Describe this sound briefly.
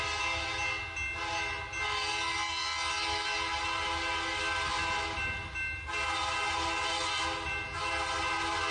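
Canadian Pacific diesel locomotive's air horn blowing a run of long blasts with short breaks, sounding for a grade crossing, over the low rumble of the approaching freight train.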